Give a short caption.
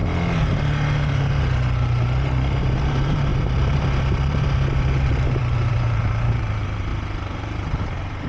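A vehicle on the move.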